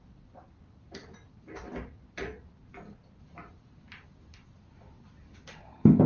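Scattered light clicks and taps from working a hot glue gun and tinsel at a table, irregular, about one or two a second. A louder knock about six seconds in.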